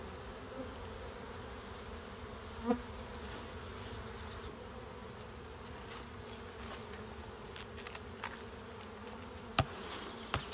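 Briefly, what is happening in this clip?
Steady buzzing of a honeybee colony from an open hive full of bees.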